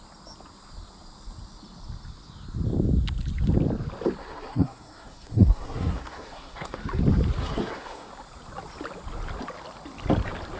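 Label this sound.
kayak paddle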